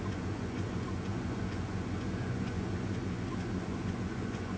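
A steady machine hum with several low steady tones, and faint regular ticking over it.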